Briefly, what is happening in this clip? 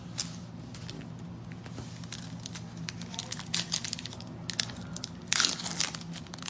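Foil wrapper of a trading-card pack being torn open and crinkled by hand.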